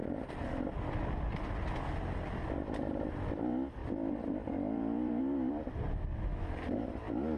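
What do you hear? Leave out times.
2013 Beta 250RR two-stroke dirt bike engine being ridden hard along a trail, its pitch rising and falling constantly as the rider works the throttle and gears.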